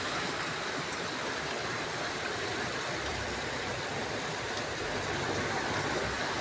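Muddy rainwater runoff rushing along a street in a heavy downpour, a steady rushing noise mixed with rain. A low rumble joins about halfway through.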